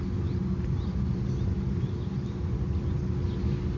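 Steady low outdoor rumble with a constant low hum under it, and a few faint, short high chirps scattered through.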